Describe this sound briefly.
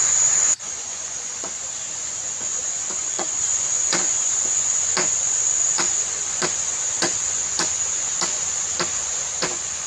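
Steady high drone of insects over an even hiss.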